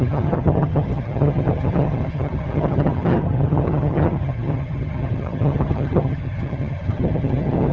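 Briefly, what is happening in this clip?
Wind buffeting the microphone over the steady running of a heavy wrecker truck's engine, as its boom winch slowly pulls a tipped-over backhoe upright.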